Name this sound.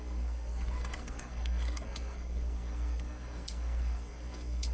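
clicks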